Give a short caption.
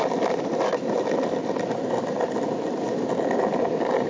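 Skateboard wheels rolling fast on asphalt: a steady rumble that grows slowly louder as the board gathers speed downhill, with a few short clicks from bumps in the road.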